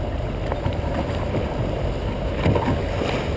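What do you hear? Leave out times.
A small boat underway on choppy harbour water.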